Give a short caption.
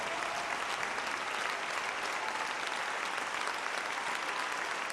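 A large audience clapping steadily in a concert hall: dense, even applause from many hands.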